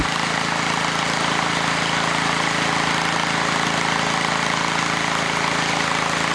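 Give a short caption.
Farm engine running at a steady speed, driving a portable grain auger while grain is loaded, with a steady rushing noise over the engine's hum.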